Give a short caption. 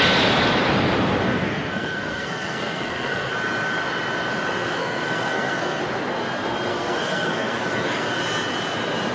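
F-14 Tomcat jet engines on an aircraft carrier's flight deck.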